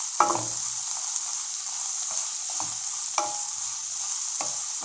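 Chopped onions sizzling in hot oil in a kadhai while being lightly sautéed, with a steady hiss. A wooden spatula stirs them, scraping and knocking against the pan a few times.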